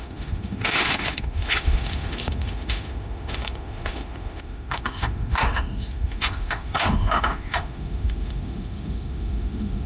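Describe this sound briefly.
Food being handled at an outdoor camp table: scattered clicks and knocks of items being picked up and set down.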